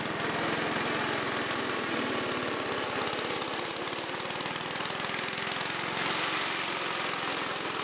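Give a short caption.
Suffolk engine of an old ATCO self-propelled cylinder lawn mower running steadily as the mower cuts grass. This engine bogs down and cuts out when cutting, a fault the owner puts down mostly to the carburettor.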